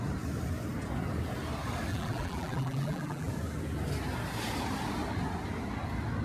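Road traffic running steadily, a low engine hum under the hiss of tyres, with a vehicle passing and swelling briefly about four seconds in.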